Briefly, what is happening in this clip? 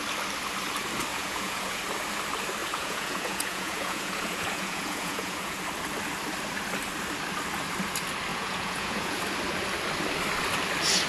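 Shallow rocky stream, water running and splashing steadily over stones.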